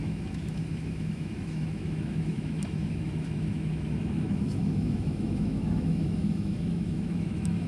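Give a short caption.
Boeing 737-800's CFM56-7B jet engines at idle thrust, heard inside the cabin while taxiing.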